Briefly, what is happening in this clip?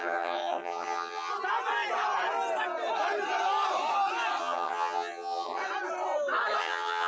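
A crowd of protesters shouting over one another in a loud, continuous clamour of overlapping voices as they jostle with police.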